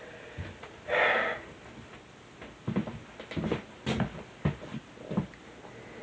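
A short exhale about a second in, then soft footsteps across a bedroom floor: a run of light, irregular thuds for about two and a half seconds.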